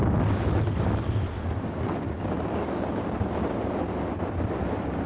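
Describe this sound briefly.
Jaguar E-Type's straight-six engine running as the car drives along, with wind rushing over the microphone.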